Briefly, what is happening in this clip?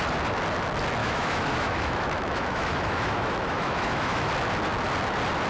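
Loud, steady rush of wind buffeting the microphone while moving along a gravel track, with no clear engine note.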